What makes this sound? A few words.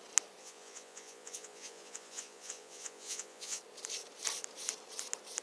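handling noise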